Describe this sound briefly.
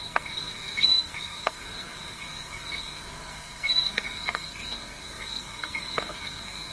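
Steady high-pitched chorus of forest insects, a continuous shrill trill with a fainter lower band beneath it. A few short sharp clicks are scattered through it.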